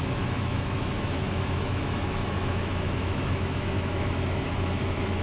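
Tractor engine running steadily, heard from inside the cab as an even low drone.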